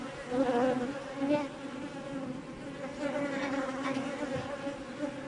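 Honeybees buzzing around a hive: a steady hum whose pitch wavers as bees fly past, swelling briefly about a half and one and a half seconds in.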